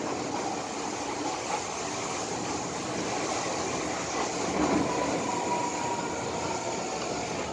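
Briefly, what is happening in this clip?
MTR M-Train electric multiple unit running at speed, heard from inside the carriage: a steady rumble of wheels on rail.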